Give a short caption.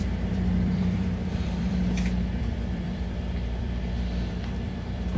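A steady low mechanical hum.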